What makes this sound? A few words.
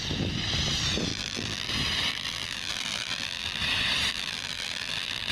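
foam nozzle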